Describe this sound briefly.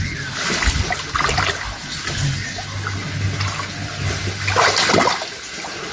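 Muddy water sloshing and trickling as bare feet wade and hands stir the mud of a flooded irrigation channel.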